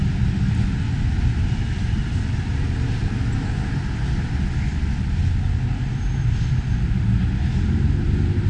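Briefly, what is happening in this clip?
Low, steady rumble of street traffic, broken by short car-horn toots.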